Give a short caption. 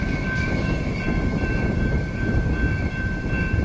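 Freight train cars rolling past on steel rails at a grade crossing: a steady low rumble of wheels with some clickety-clack.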